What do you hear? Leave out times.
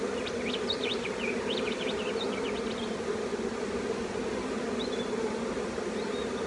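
Steady hum of many honeybees buzzing around an opened hive and its lifted brood frames.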